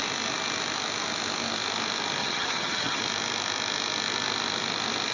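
Puffed-snack (pola) plant machinery running with a steady, even mechanical noise: the rotating masala flavouring drum and its spring-mounted vibratory feeder at work.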